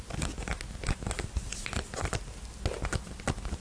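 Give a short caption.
Irregular close-up taps, clicks and scratches from hands handling a spiral sketchpad beside the microphone.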